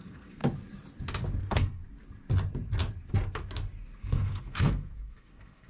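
Sharp knocks and clicks, about a dozen spread over several seconds, as a wooden cabinet door is handled and unscrewed from its hinges with a screwdriver.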